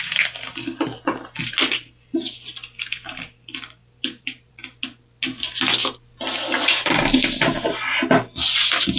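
A sheet of paper being folded by hand: faint rustles and short crisp crackles as the paper is shifted and the creases are pressed flat with the fingers, with more continuous rustling near the end.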